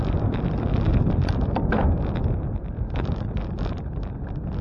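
Wind buffeting the microphone of a camera riding along on a bicycle: a dense rumble with frequent short sharp clicks over it, easing off somewhat in the second half.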